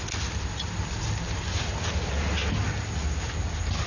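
A steady low outdoor rumble with a few sharp clicks and rustles near the start, as a handheld phone brushes through sweet potato leaves.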